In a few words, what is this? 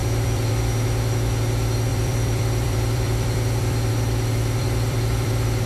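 diesel engine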